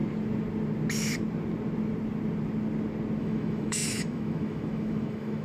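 Two short, shrill squawks from young varied lorikeets, about a second in and again about four seconds in, over a steady low hum.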